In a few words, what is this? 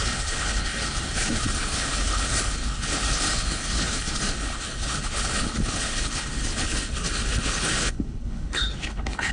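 frying food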